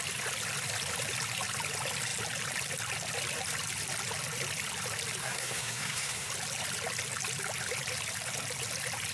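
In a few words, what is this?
stream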